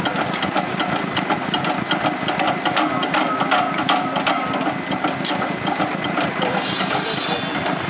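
Belt-driven flywheel kindling splitter running, its cleaver knocking repeatedly as a block of firewood is split into sticks, over the steady running of the engine that drives its flat belt. A brief hiss about six and a half seconds in.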